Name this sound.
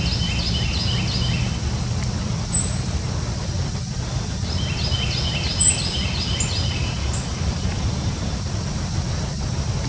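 cardinal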